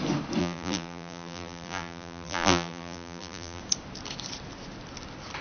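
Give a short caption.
Origami paper being folded and its flaps tucked into the corners by hand: scattered soft crinkling and rustling, with short crisp paper crackles here and there.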